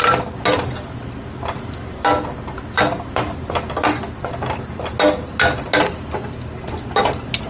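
Wooden spoon knocking and scraping against a stainless steel saucepan while stirring minced chicken, in irregular sharp taps about one or two a second, each with a short metallic ring.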